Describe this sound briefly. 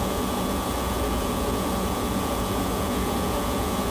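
Steady background hum and hiss of room noise, with several steady tones, like a fan or air conditioner running.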